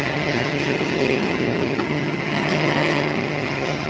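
Steady low mechanical hum over a rumble of noise, its pitch shifting a little partway through.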